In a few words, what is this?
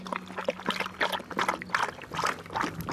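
dog drinking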